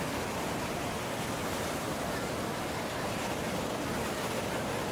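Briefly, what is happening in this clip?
Steady wash of sea surf breaking on the shore, swelling and easing slightly, with wind on the microphone.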